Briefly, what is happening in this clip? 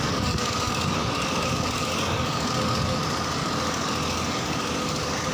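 Long-reach excavator fitted with a vibratory sheet-pile hammer running: a steady, continuous mechanical drone with a thin high whine held throughout.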